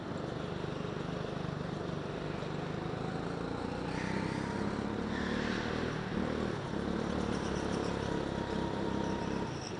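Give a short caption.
Go-kart engine running hard, its pitch rising and falling as the driver brakes and accelerates through the corners, with a steady noisy background of running karts.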